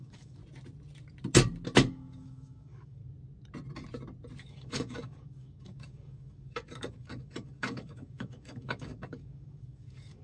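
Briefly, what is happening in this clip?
Intermittent clinks and knocks of metal parts and tools being handled and set down.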